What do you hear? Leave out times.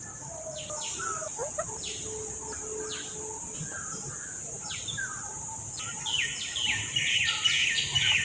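A steady high-pitched insect drone under scattered bird chirps.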